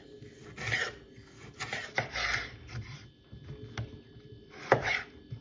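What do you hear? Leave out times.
Kitchen knife cutting a tomato into cubes on a wooden cutting board.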